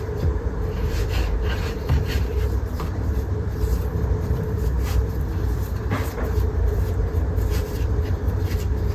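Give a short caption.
Soft handling sounds as ciabatta dough is folded and shaped by hand: light taps, rubbing and scraping.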